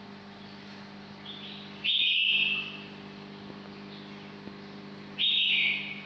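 A bird calling twice, each high call lasting about a second, the calls about three seconds apart, over a steady low hum.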